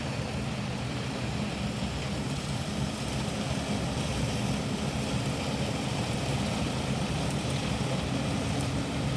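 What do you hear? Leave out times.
Compact tractor engine running steadily while towing a leaf vacuum collector, a constant low drone under a dense hiss from the collector's suction fan, growing gradually louder.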